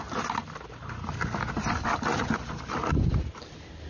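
Rustling and light knocking of a wire-mesh fish trap being shaken out over a plastic bucket, with a dull thump about three seconds in as the catch drops into the bucket.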